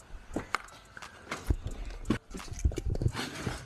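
A person getting into a car's driver seat: scattered knocks and clicks against the door and seat, with paper laid on the floor rustling underfoot near the end.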